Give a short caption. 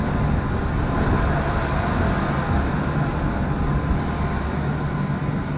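Steady mechanical rumble with a constant low hum, from the cable car station's machinery.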